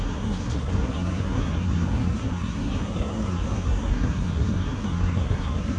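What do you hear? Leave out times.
Outdoor riverside ambience: a steady low rumble.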